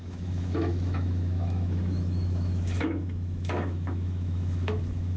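Several sharp knocks and clatters of hooks and hairtail striking the boat's metal gunwale as a multi-hook line is hauled over the rail, over a steady low hum.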